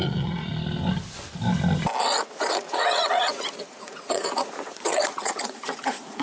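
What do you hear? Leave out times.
A pig smacking and chewing as it eats fruit puree from a syringe and licks at it, with many short, irregular mouth clicks and smacks.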